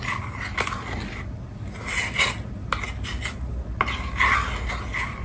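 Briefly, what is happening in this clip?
Wooden spoon stirring milk and milk tea powder in a small saucepan, scraping faintly against the pan's bottom and sides in several runs of quick strokes with short pauses between.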